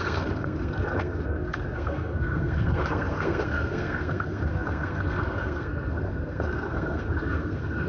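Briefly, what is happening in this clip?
Steady wind noise on the microphone with water sounds from the harbour, and a few light clicks.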